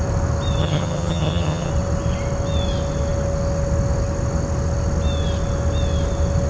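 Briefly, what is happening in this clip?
A distant Whelen outdoor warning siren holding one steady tone, faint and gently swelling and fading, over a steady chorus of crickets and insects. Groups of short falling chirps come and go throughout.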